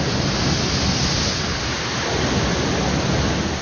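Rocket launch pad water deluge system at full flow: a huge volume of water gushing out and pouring into the flame trench, heard as a steady, heavy rush of water.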